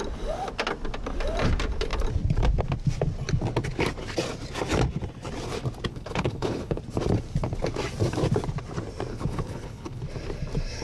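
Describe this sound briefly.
Irregular clicks, clacks and rattles of hands and tools working on a car interior: plastic trim pieces and a plastic glove-box bin being pried, handled and fitted.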